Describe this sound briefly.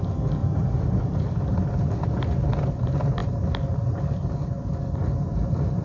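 Car driving on an unpaved dirt road, heard from inside the cabin: a steady low rumble of engine and tyres on the gravel surface, with a few light ticks.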